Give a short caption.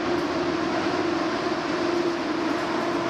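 Four coupled Polish electric locomotives (EP07, EU07 and two EP09) pull out and pass: a steady electric hum and the rumble of wheels on rails throughout.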